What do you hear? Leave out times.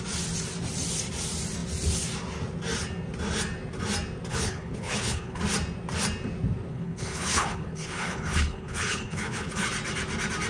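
Sandpaper on a hand block being rubbed back and forth along a metal pinball lockbar while wet-sanding it to regrain the finish: a steady run of short scratchy strokes.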